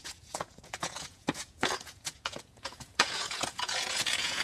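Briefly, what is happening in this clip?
Hockey stick blade clacking against a ball hockey ball and scraping on concrete during stickhandling: a rapid, irregular run of sharp taps broken by several longer scrapes.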